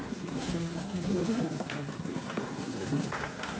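Indistinct murmur of several people talking at once in a room, with a few short clicks and rustles of things being handled.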